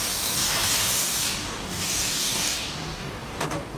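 Napkin tissue paper rustling and rushing as it is pulled by hand off the roll and fed through the napkin machine's rollers: one long rush, then a shorter one about two seconds in. A short clatter follows near the end.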